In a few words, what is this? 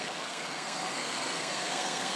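blowtorch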